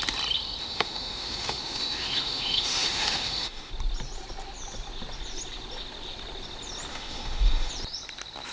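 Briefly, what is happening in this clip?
Insects droning steadily in a high, even note, with birds chirping in short repeated bursts.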